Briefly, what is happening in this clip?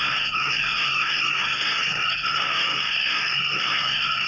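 Dense night chorus of small frogs and crickets calling together, a steady unbroken mass of trills and chirps.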